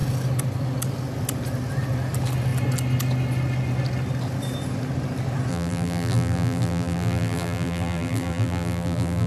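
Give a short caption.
A steady low motor hum with a weaker overtone above it, with a few faint clicks over it.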